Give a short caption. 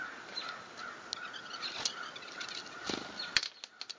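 White-breasted nuthatches giving short nasal calls, mixed with other birds chirping.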